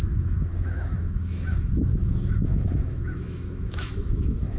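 Several short, faint bird calls, in the manner of crows cawing, at irregular intervals over a steady low rumble.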